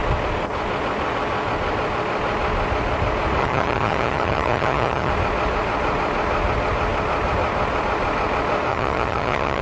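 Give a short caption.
Steady mechanical running noise with a faint steady hum, and indistinct voices in the background.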